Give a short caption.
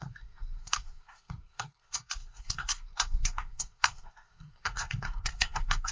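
Typing on a computer keyboard.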